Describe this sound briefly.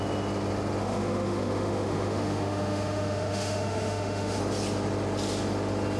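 Steady electric hum from an aquarium air pump driving a bubbler.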